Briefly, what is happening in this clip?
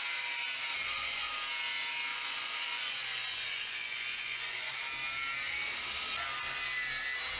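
Dnipro-M angle grinder running under load, grinding down the bottom edge of a door that was catching so that it opens freely. The steady grinding lasts most of the time.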